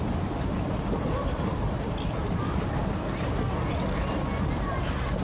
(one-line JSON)
{"title": "Mediapark, Köln - temporary ice skating", "date": "2014-01-05 12:05:00", "description": "temporary ice skating area at Mediapark Köln, as part of a fake winter market. no snow, 10°C\n(PCM D50, Primo EM172)", "latitude": "50.95", "longitude": "6.94", "altitude": "59", "timezone": "Europe/Berlin"}